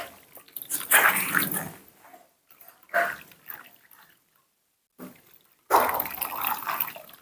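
Warm water pouring from a stainless steel kettle into a plastic basin, splashing and gurgling in several bursts.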